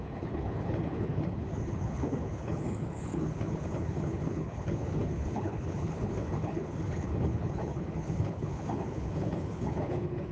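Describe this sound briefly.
JR Kyushu 813 series electric train running, heard from inside the cab: a steady rumble of wheels on the rails.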